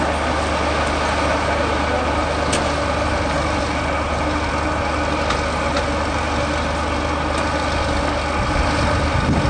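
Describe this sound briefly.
Scania Streamline trucks' diesel engines running at low speed as they manoeuvre, a steady low rumble with a few sharp clicks and a couple of brief high squeaks.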